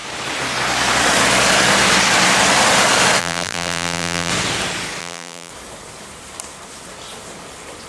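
Car driving on a wet road in the rain: a loud hiss of tyres through water over a low engine hum. About five seconds in it fades to softer steady rain with a few faint drop ticks.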